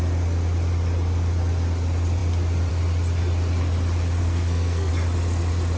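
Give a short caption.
Heavy diesel machinery running at a steady speed: a loud, even low drone from the engines of a concrete truck mixer and a rotary piling rig.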